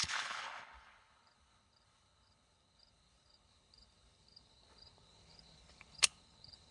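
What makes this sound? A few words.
rifle shot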